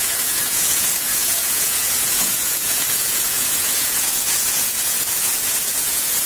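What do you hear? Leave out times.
Masa picadas topped with salsa sizzling on a hot griddle: a steady, even frying hiss.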